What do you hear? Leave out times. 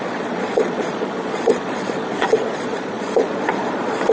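Small waves lapping against an inflatable paddleboard.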